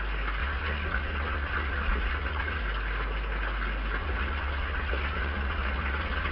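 Steady low hiss with a constant low hum, from a security camera's microphone, with no distinct events: neither the cat nor the fox is heard.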